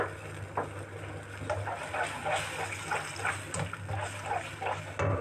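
A wet chicken, bacon and tomato-sauce mixture being stirred in a wok: liquid sloshing with scattered clacks of the utensil against the pan, the loudest clack near the end.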